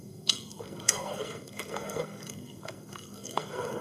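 Close-miked chewing of food, with two sharp clicks about half a second and a second in and smaller wet mouth clicks after.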